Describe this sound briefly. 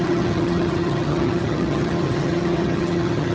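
Jetted bathtub's whirlpool pump running steadily, a constant motor hum with the jets churning the bathwater.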